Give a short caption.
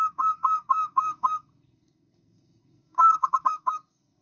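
Zebra dove (perkutut) calling.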